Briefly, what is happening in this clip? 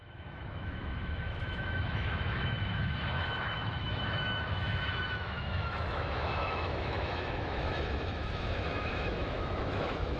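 Icelandair Boeing 757 jet engines on final approach.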